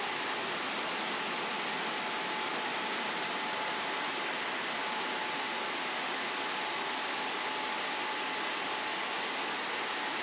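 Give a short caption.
WashTec Combiwash rollover car wash gantry running a pass over a car: a loud, steady rushing noise with a faint, steady motor whine.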